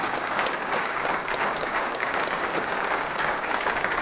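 Audience applauding steadily: dense, continuous hand-clapping from a room full of people.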